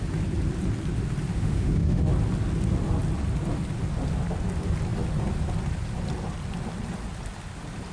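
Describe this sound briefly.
Rainstorm recording.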